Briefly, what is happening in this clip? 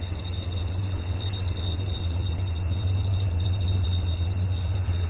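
Crickets chirping steadily in a high continuous trill over a steady low rumble.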